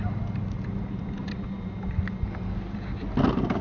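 Steady low wind rumble on the microphone, with a few light clicks and knocks as a person shifts about and handles gear in a small boat. A louder, voice-like sound comes near the end.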